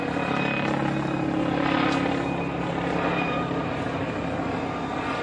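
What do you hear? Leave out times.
Helicopter flying overhead, a steady drone of engine and rotor.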